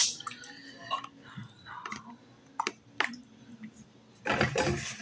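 Close-miked eating sounds from a woman eating fufu and tripe: soft mouth smacks and a few sharp clicks, then a louder, noisy stretch near the end.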